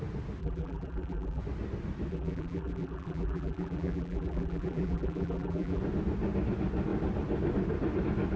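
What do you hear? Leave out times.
Steam locomotive hauling a passenger train, its exhaust getting steadily louder as it approaches.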